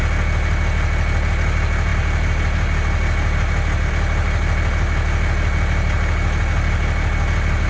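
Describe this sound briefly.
Engine idling steadily: an even, deep running sound with fine rapid pulsing and a thin high whine held over it, unchanging throughout.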